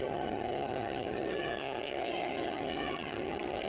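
Crowd of spectators talking at once in a gymnasium, a steady hubbub of many overlapping voices, with a few raised voices in the second half.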